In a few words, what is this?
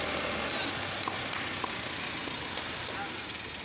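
vehicle engine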